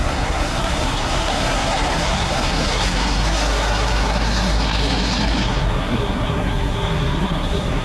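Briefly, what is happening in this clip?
1951 Buick Roadmaster's straight-eight engine running steadily with a low exhaust note as the car is driven slowly at low speed.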